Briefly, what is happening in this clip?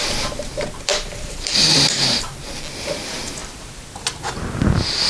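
Kwik-Way cylinder boring machine being worked by hand as the boring bar is raised: sharp metallic clicks and clunks from the crank and handwheel at irregular intervals, about a dozen in all.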